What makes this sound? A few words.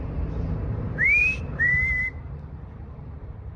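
whistle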